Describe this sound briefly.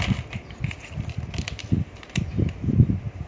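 Plastic toy pieces being handled on a tabletop: soft irregular knocks as curved plastic track sections and toy elephants are set down, with a few sharp plastic clicks.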